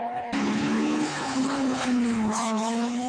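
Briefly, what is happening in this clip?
Honda Civic rally car's four-cylinder engine driven hard at high revs, climbing in pitch through each gear and dropping back at the shifts.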